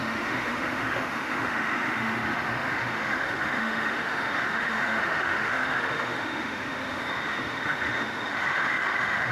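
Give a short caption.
A rotary water filter cap making machine running: a steady mechanical din with a thin high whine.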